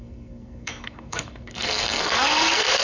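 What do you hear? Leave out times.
A cordless power tool runs in six short bursts, each rising in pitch as the motor speeds up, spinning fasteners off a Chevy 350 small-block V8 being stripped down. Short metallic clicks and clinks of parts and hand tools come between the bursts.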